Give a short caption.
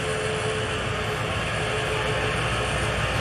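Slow freight train of box vans and flatcars rolling over the rails while turning onto a station siding. The wheels rumble steadily.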